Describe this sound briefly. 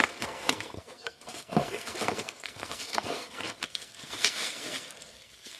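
Cardboard box flaps pulled open and a bubble-wrapped package handled and lifted out, the bubble wrap crinkling with many small, sharp, irregular crackles.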